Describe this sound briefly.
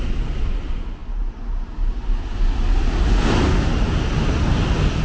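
Shinkansen bullet trains running along a station platform at speed: a loud, steady rush of air and wheels, with wind buffeting the microphone.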